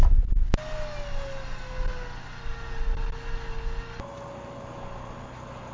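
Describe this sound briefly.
Electric recovery winch whining under load, its pitch sagging slowly as the pull tightens.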